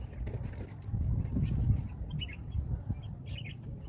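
Small birds chirping, scattered short chirps over a low steady rumble.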